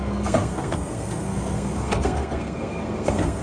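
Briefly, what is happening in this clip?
Autocar McNeilus front-load garbage truck's diesel engine running.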